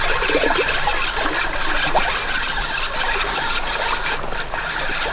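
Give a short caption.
Sea water splashing and lapping against a rocky shore while a hooked fish is played on a spinning rod and reeled in.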